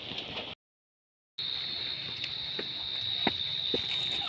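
Insects trilling outdoors: a steady high-pitched tone, with a few faint clicks in the second half. The sound cuts out completely for about a second, shortly after the start.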